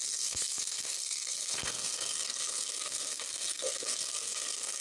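Ginger-garlic paste sizzling in hot oil in an enamel pot, being fried to light brown. Two sharp clicks sound about a half and one and a half seconds in.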